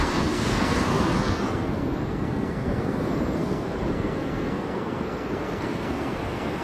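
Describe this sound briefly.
Wind rumbling on the microphone over waves washing ashore.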